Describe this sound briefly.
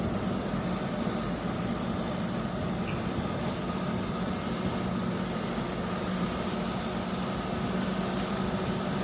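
Steady engine hum and tyre noise of a car driving along a paved road, heard from inside the cabin.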